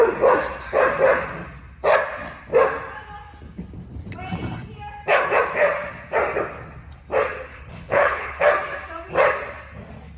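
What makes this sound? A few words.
dog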